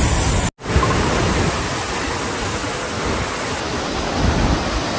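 Muddy floodwater cascading down a falls, a steady rushing noise, cut off briefly under a second in and followed by the steady rush of a swollen, fast-flowing river.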